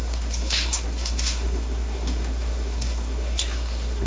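A woman drinking from a plastic bottle, with faint sips, swallows and small mouth clicks scattered through, over a steady low hum.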